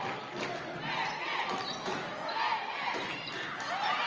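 A basketball being dribbled on a hardwood gym floor, with repeated bounces, over the chatter and shouts of spectators and players.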